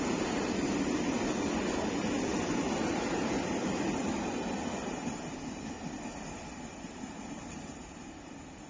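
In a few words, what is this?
freight train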